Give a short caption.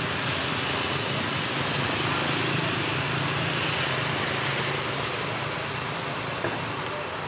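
Steady outdoor background rumble and hiss, like distant road traffic.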